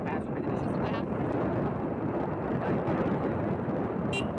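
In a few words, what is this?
vehicle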